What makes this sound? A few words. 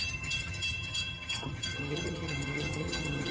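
crossing bell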